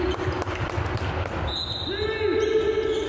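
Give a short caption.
Handball game sounds in a large sports hall: players shouting and calling to each other, with the ball bouncing on the court floor, all echoing in the hall.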